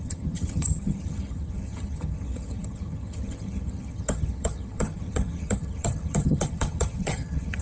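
Sharp taps of metal against the glass neck of a CRT around its electron gun assembly as it is being broken open: a string of about a dozen clicks, about three a second, starting midway, then a louder, rougher clatter near the end.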